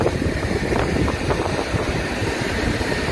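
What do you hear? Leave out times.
Wind buffeting the phone's microphone, an uneven rumbling hiss.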